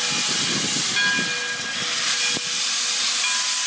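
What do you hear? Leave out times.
Abilene and Smoky Valley No. 3415, an ex-Santa Fe 4-6-2 steam locomotive, hissing steam steadily as it moves slowly past.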